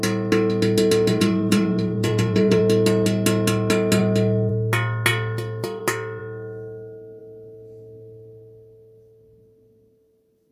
Hitting metal tray
bell, Clang, metal, metallic